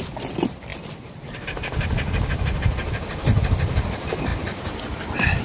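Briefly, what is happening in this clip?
A dog panting steadily, with a few sharp knocks of rocks being moved and set into a fire ring.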